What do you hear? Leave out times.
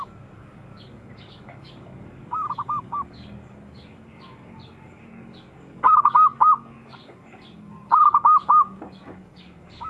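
Zebra dove (perkutut) cooing.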